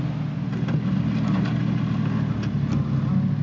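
A 660cc kei mini truck engine running at low revs as the truck crawls along a dirt trail in 4x4, with a steady low engine sound. A few short sharp clicks sit over it.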